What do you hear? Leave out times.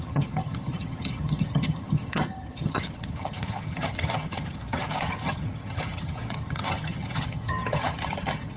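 Silicone spatula stirring flour into bread dough in a glass mixing bowl: irregular scraping and soft tapping against the glass, with a few sharper knocks.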